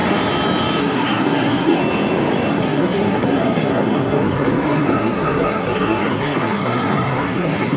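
A large group of cruiser and touring motorcycles riding past in a long column, their many engines blending into one steady, dense rumble.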